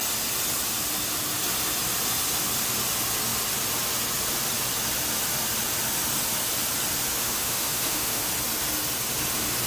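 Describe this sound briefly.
Steady loud hiss of running yarn-production machinery in a BCF carpet-yarn plant.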